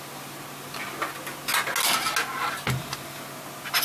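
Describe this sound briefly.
Glass laboratory beaker of water set down on the floor of a stainless-steel microwave oven cavity.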